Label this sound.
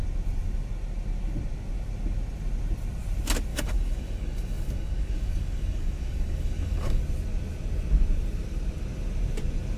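chirping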